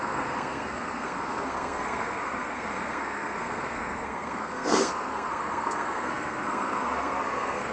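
Steady riding noise from a Honda Varadero 125 motorcycle, engine and wind blended into an even hiss on the bike-mounted mic. A short, sharp noise cuts through about four and a half seconds in.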